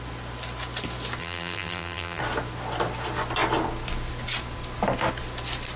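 Blue painter's tape being pulled off the roll and torn into strips, with scattered light clicks and taps, and one sharp click near the end.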